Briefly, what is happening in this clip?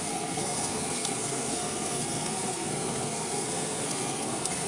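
Steady mechanical hum of a fan or small motor running, with a few held tones over a constant rushing haze.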